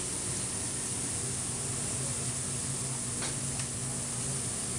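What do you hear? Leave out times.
Burger patties sizzling on a flat-top griddle: a steady hiss over a low, even hum of kitchen equipment.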